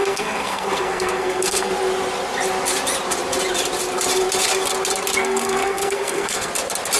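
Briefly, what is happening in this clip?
Wire mesh of a TV antenna reflector being scrubbed with a hand-held pad on a wooden table: quick, irregular scraping and clicking of the wires against the wood.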